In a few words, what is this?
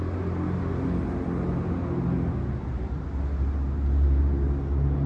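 car cover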